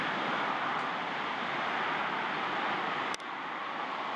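Jet engines of a Boeing 777 airliner on final approach, a steady rushing noise without a clear whine. A single sharp click about three seconds in.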